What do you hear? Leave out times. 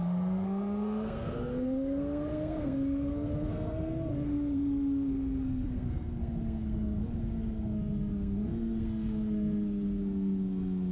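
2020 Suzuki GSX-R1000R's inline-four engine running on track.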